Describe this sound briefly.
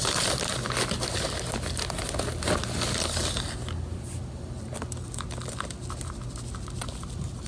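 A plastic bag crinkling as loose substrate is scooped out of it with a plastic cup and poured into a clear plastic tub, in irregular bursts of rustling and pouring with quieter gaps between.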